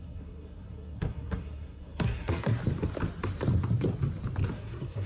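Several people running across a wooden gym floor: a single thump, then a rapid clatter of heavy thudding footsteps that starts about two seconds in.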